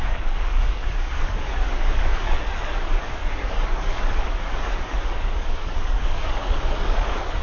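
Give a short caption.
Wind-driven waves breaking along a lake shore.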